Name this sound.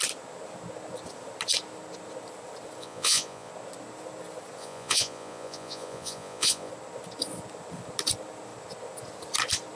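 trading cards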